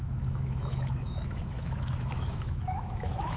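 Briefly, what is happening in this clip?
Water splashing and swishing as someone wades through shallow water with a crab net, over a steady low rumble.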